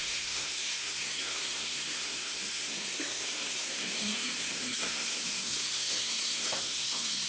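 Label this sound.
water tap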